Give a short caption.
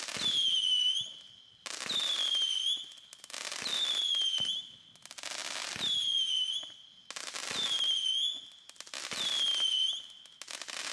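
Aerial firework barrage going off.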